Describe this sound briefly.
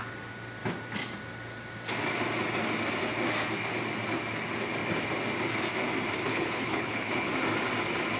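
A few soft knocks.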